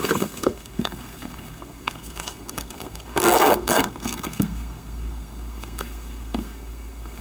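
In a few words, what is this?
zipper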